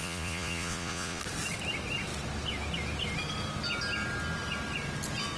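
Small birds chirping and twittering over and over against a steady low outdoor background, with a few long, clear ringing tones setting in about three and a half seconds in.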